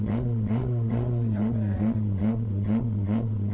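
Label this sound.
car engine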